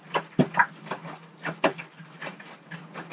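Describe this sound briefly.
Front-loading washing machine in a wash cycle. The drum motor hums steadily while wet clothes and water slosh and knock irregularly as the drum turns.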